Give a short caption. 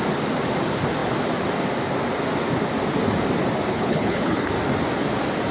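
Fast-flowing muddy floodwater rushing down a street, a steady loud rush of water from an overflowing creek in a flash flood.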